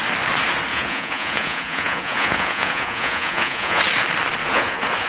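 Steady crackle and hiss of an old radio transcription recording's surface noise, with a few faint clicks.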